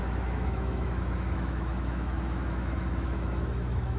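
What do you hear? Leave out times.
The power-folding grain tank covers of a John Deere T660 Hillmaster combine opening: a loud, steady machine hum with a constant low drone.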